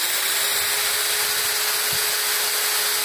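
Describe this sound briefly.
Ryobi electric drill running steadily under load, a blunt twist bit boring through a steel fender panel.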